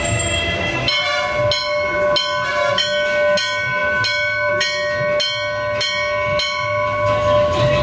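A metal temple bell struck again and again, about ten strikes a little over half a second apart. Its ringing tone carries on between the strikes and after they stop.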